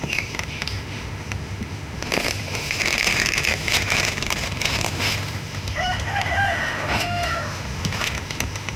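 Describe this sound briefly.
Puppy and older dog play-wrestling on a wooden deck.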